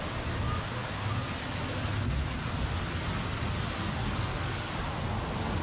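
Steady hiss of rushing, falling water, like rain or a waterfall, with a faint low rumble underneath.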